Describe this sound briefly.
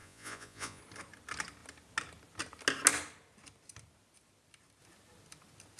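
Small clicks and scrapes of hands and a screwdriver working on a plastic modular switch board, turning brass terminal screws and pressing wires into place.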